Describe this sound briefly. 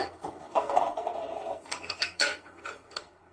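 Dishes clinking and knocking as something is taken out of a kitchen cupboard.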